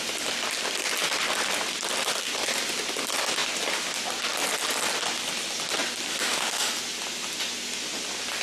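Clear plastic produce bag of jalapeño peppers crinkling in irregular bursts of crackling as it is handled, untied and opened.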